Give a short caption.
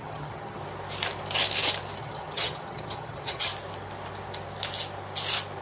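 Paper scraps being handled and rustled in short, crinkly bursts, several times at uneven intervals, over a faint steady low hum.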